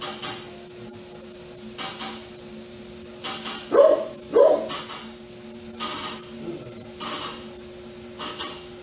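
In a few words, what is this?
dog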